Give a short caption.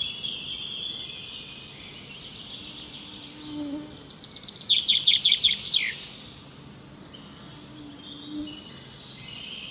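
A bird singing.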